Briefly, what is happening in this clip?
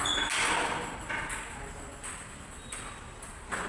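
Table tennis balls clicking off paddles and tables, in scattered sharp strokes with a brief high ring.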